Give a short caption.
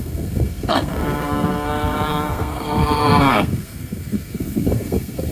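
A water buffalo lowing.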